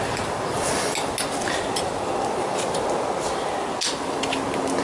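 A few light metallic clicks and taps from engine parts being handled at a bare engine block, the loudest about four seconds in.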